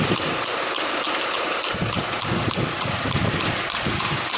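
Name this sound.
horse hooves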